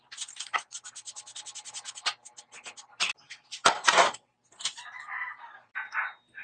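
Steel drilling chips being swept off a steel plate in quick, even scraping strokes, then a metal machine vise set down and shifted on the steel with a few loud clunks about four seconds in.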